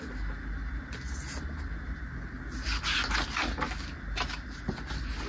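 Paperback picture book pages being handled and turned: a few soft paper rustles and scrapes, over a low steady hum.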